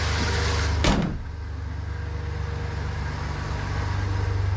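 1993 Ford F-150's 4.9-litre (300) inline-six idling smoothly, with a single loud slam of the hood being shut about a second in; after it the engine sounds duller and more muffled.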